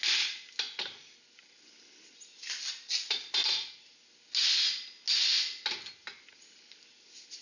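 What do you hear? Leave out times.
Hammer striking a new U-joint bearing cap and the steel axle yoke clamped in a bench vise, tapping the cap down so its C-clip seats in the groove. Sharp metallic blows come in quick runs with pauses between.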